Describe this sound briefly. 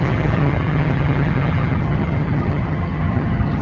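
Scania DC9 five-cylinder diesel bus engine and drivetrain heard from the passenger cabin.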